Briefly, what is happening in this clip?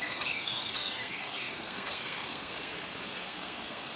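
Insects chirping in short, high-pitched trains over faint outdoor hiss.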